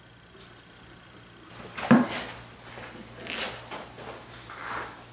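A solid oak box lid on wooden hinge pins being worked: a sharp wooden knock about one and a half seconds in, then softer scraping and knocking of wood on wood.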